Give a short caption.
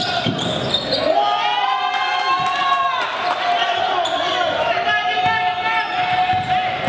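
Basketball game sounds in a gym: a ball bouncing on the hardwood court over indistinct calling voices of players and onlookers.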